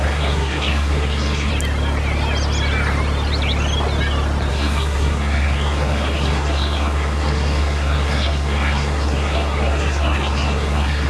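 A dawn chorus of birds: many short chirps and warbling calls overlapping, over a steady low hum.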